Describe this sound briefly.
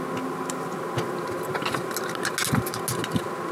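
Small plastic LEGO Technic pieces clicking as they are handled and pressed together.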